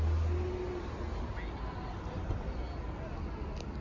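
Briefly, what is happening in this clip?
Street ambience.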